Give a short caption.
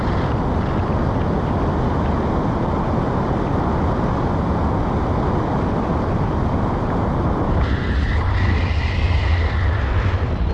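Airflow buffeting an action camera's microphone during a tandem paraglider flight: a loud, steady, deep wind rumble.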